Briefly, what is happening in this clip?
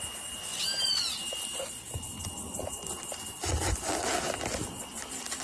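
Handling noise from a phone being set down and adjusted by hand.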